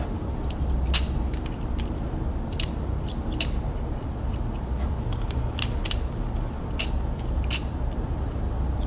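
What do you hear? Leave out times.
Small metal parts of a sewing machine foot pedal's contactor clicking and clinking as a nut is fitted by hand. The light clicks come irregularly, over a steady low hum.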